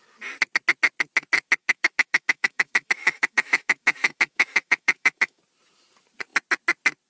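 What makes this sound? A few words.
duck call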